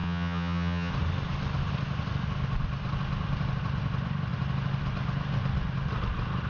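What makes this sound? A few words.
snowmobile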